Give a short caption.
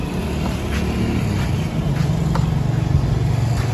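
A motor vehicle running close by.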